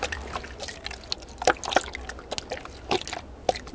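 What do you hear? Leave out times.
Close-up handling of plastic cosmetic spray bottles: irregular sharp clicks and taps as they are picked up, turned and set down, with brief rustles in between.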